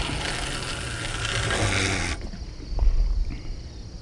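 Fishing line hissing off a spinning reel's spool as a cast carp rig flies out over the water, cutting off sharply about two seconds in; a single click follows about a second later. A steady chirr of crickets sits underneath.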